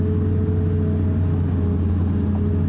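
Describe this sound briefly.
Cat 330 excavator's diesel engine running steadily under working load, heard from the operator's cab, with a steady higher whine over the engine hum.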